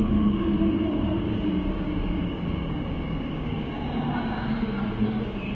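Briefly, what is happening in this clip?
Elizabeth line Class 345 train running through the station tunnel behind the platform screen doors.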